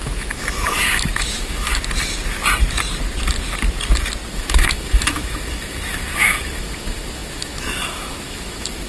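A kayak bumping and scraping against a fallen log as it is pushed past a log jam by hand, with scattered knocks and rustles. The loudest knock comes about four and a half seconds in, and it grows quieter after that.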